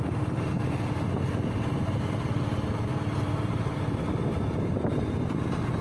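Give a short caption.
Small motorcycle running steadily at low speed, heard from the rider's seat.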